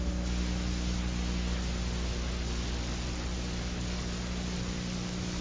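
Steady hiss with a low electrical hum and no speech: background noise of the broadcast audio feed.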